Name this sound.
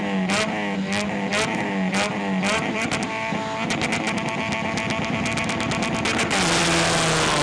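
car engine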